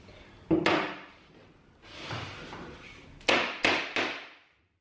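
Plasterboard stuck on with dot-and-dab adhesive being knocked with a long aluminium spirit level, tapping the board back onto the adhesive dabs to bring it level and flat. One sharp knock comes about half a second in, then three quick knocks about three seconds in.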